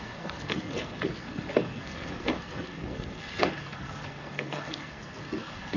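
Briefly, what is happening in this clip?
Small waves slapping irregularly against the hull of a small fishing boat, with wind buffeting the microphone. A low steady hum comes and goes in the background.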